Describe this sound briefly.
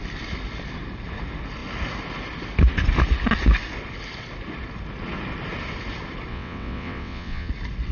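Wind buffeting the microphone over the rush and splash of water along the hull of a Star keelboat under sail.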